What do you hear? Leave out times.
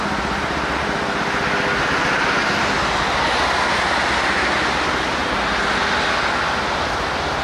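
Steady highway traffic noise, a continuous hiss of tyres and engines.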